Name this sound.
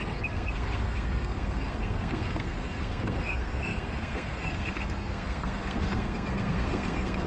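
fishing reel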